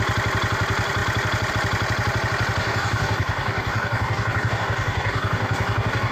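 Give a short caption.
Small motorcycle engine running at a steady cruising speed, its fast even beat mixed with wind and road noise.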